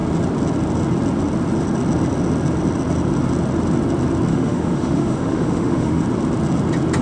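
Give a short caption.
Steady cabin noise inside a Boeing 737-700 in flight: a low rush of airflow mixed with the drone of its CFM56-7B turbofan engines, with a faint high, steady whine above it.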